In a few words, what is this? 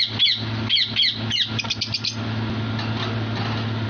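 lovebird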